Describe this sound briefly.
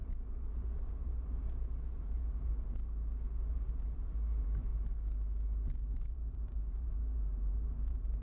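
Steady low rumble inside the cabin of a 2013 Subaru WRX driving slowly: its turbocharged 2.5-litre flat-four engine running at low revs, with road noise.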